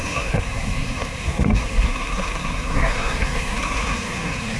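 Daimler Ferret armoured car's Rolls-Royce straight-six engine running with a low steady hum as the vehicle moves slowly, with several knocks and thumps, the loudest about one and a half seconds in.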